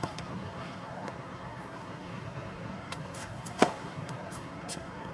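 Tennis serve: one sharp crack of the racket strings striking the ball, a little under four seconds in, over a steady low background hum. A few faint taps come before it.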